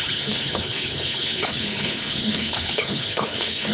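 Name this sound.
frying rice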